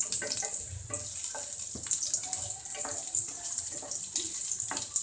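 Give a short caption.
Sliced onions sizzling in hot oil in a frying pan as they brown, stirred with a wooden spatula that scrapes and knocks against the pan again and again.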